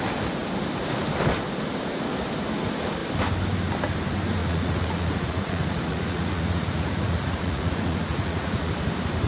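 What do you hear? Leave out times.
Steady rush of a river flowing over rocks.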